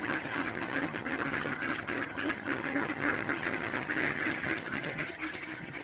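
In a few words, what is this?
duck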